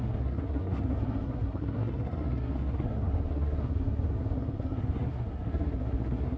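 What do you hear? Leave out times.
Adventure motorcycle running under way, with a steady engine note over heavy low rumble.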